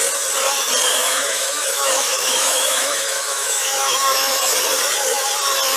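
Greenworks 80V battery chainsaw with a 24-inch bar and ripping chain cutting lengthwise through a sugar maple log, the electric motor running steadily under load with a constant whine.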